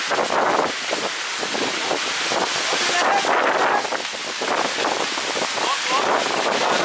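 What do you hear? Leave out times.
Storm wind gusting with heavy rain, the wind buffeting the microphone in a continuous rushing noise that swells and eases.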